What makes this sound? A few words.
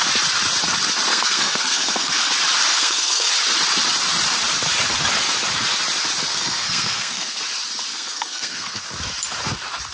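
skis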